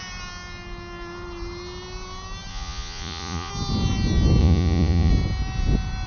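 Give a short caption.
Cox TD .010 miniature glow engine buzzing with a thin, high, mosquito-like whine as the model airplane flies overhead, its pitch slowly rising and falling as the plane passes. Four low rumbling bursts, louder than the engine, break in along the way.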